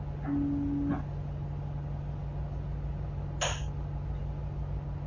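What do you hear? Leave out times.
A tugboat's diesel engines run steadily with a low drone.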